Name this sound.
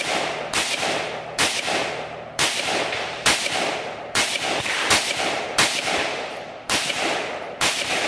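rifle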